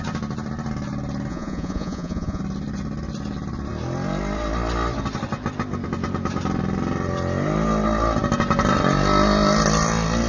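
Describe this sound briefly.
Small engine of a replica Cushman M53 motor scooter running as it is ridden, the engine note rising and falling as it speeds up and slows.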